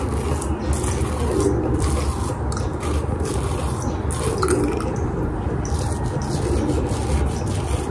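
Kamisori straight razor scraping through lathered stubble in short, repeated strokes: faint crisp rasps as the blade cuts the whiskers.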